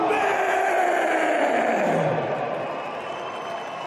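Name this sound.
announcer shout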